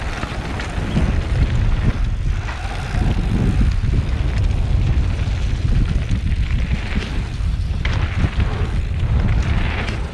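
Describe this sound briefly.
Wind buffeting the microphone of a camera on a mountain bike riding a fast trail descent. It makes a loud, uneven rumble that swells and eases, with occasional clicks and clatter from the bike over rough ground.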